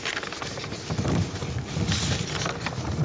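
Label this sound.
paper rustling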